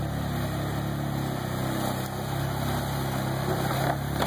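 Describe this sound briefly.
Yamaha Grizzly 700 ATV's single-cylinder four-stroke engine running under load as the quad wades through deep flood water, growing louder as it comes closer.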